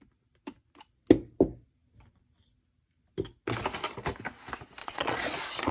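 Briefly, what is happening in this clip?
Hard plastic lightstick parts (globes, bases and handle) being picked up and set down on a cloth-covered table: a few separate knocks and clicks.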